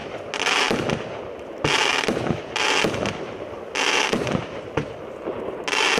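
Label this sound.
firework cake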